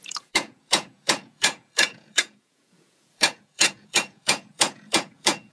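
Hammer blows on a metal plate held in a bench vise: sharp metallic strikes at about three a second, with a pause of about a second midway.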